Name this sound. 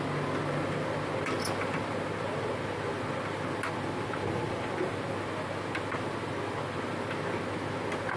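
sheet metal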